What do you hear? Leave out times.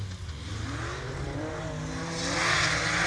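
Off-road safari racing car's engine running and revving up and down as it drives the course.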